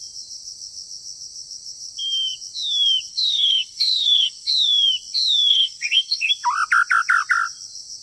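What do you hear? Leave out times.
Wild songbird singing.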